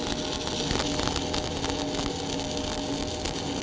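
Stick (SMAW) welding with a 1/8-inch 7018 electrode on plate during the hot pass: the arc burning as a steady hiss with scattered small crackles.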